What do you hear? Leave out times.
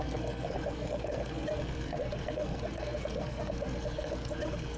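Aquarium water bubbling and trickling continuously, a dense patter of small splashes over a steady hum.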